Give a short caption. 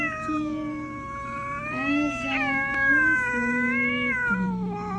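Orange tabby cat yowling in long, drawn-out calls that waver in pitch.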